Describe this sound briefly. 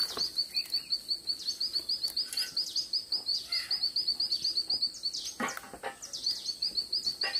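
Forest ambience.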